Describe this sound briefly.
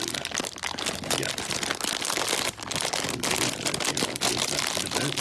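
Crinkling and tearing of a Funko Mystery Minis blind box and the foil wrapper inside, opened by hand.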